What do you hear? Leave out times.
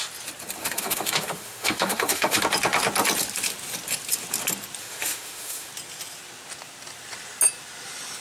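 Metal clinks and knocks as the rear driveshaft is unbolted and worked off the pinion flange of a 1987 Suzuki Samurai's rear axle.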